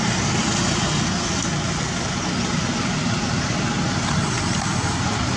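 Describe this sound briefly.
Steady outdoor background noise with a low rumble, with a few faint sharp clicks.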